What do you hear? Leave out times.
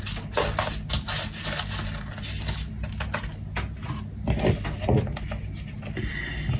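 Hands mixing sticky glutinous rice flour dough in a plastic bowl.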